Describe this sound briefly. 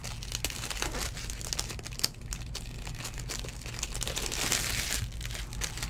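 Bowman baseball trading cards thumbed through by hand.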